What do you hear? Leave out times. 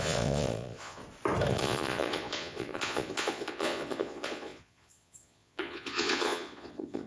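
Plastic timing-belt covers being handled and fitted onto a Subaru EJ257 flat-four: irregular scrapes, knocks and thunks, with clothing rustling close by, in bursts with short pauses between.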